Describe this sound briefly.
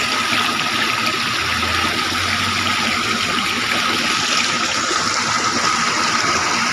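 Small stream of water spilling over a rock lip between boulders into a shallow pool: steady splashing of running water.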